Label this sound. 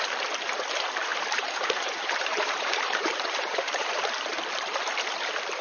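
water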